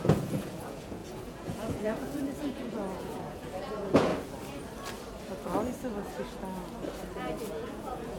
Soundscapes > Urban
Sophia open air market
Sophia open air vegetable market, morning time People, men an women are talking , child, movements. Not many people, Anybody knows what people say?
Bulgaria, field-recording, market, people, Sophia, talking, voices